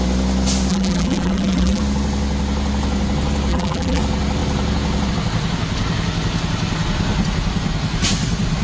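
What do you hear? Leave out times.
Motor vehicle engine running with a steady low hum while driving.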